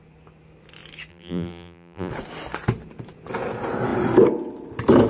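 Utility knife cutting open a padded plastic mailer: irregular scraping and rustling of blade and plastic with a few sharp clicks, starting about half a second in.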